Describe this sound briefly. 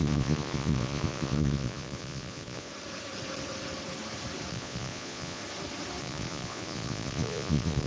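Several electric fans, a pedestal fan and desk fans, running together: a steady rush of moving air with a faint steady hum.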